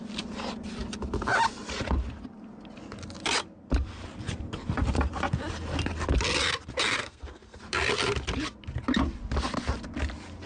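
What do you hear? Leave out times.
Packing materials being handled while a shipping package is put together: irregular rustling and rubbing noises with scattered short knocks and clicks.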